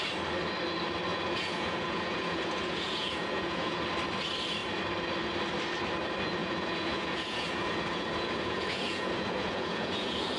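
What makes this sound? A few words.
freight train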